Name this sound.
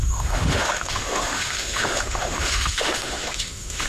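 wading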